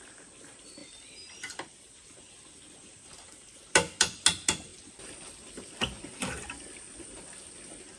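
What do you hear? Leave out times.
Hammer blows on a bamboo-and-wood frame.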